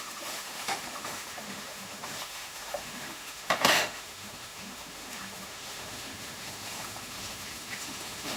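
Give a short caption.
Thin slices of beef frying in hot oil in a pan: a steady sizzle with scattered small pops and spits of oil.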